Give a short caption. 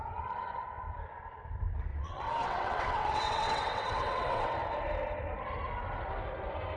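Handball game in a sports hall: players and spectators shouting while a ball bounces on the court.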